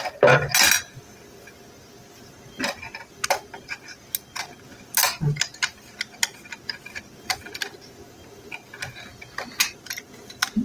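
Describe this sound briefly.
Irregular clicks and taps of a plastic model train truck being taken apart by hand with a small screwdriver, its small parts and screws knocking on a hard desktop.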